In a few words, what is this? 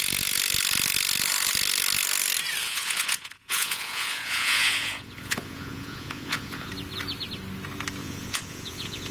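impact wrench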